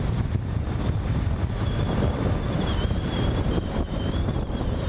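Heavy wind rush buffeting a helmet-mounted camera microphone on a motorcycle at highway speed, a dense steady rumble with a faint thin high whine running through it.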